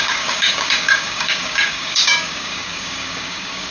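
A spoon scraping and tapping ground coconut paste out of a small bowl into a kadai of frying shallots and spices. It makes a quick run of clicks and clinks for about two seconds, one ringing clink near the end of it, over a faint sizzle from the pan. Then only the faint sizzle.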